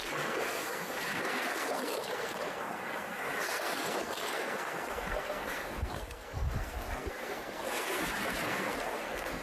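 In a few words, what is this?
waves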